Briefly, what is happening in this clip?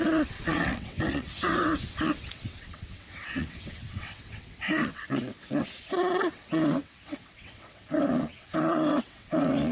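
Seven-week-old Doberman puppies growling as they play-fight: many short growls one after another.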